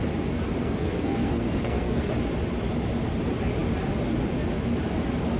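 Standing passenger trains idling at a station platform: a steady low rumble with a faint steady hum.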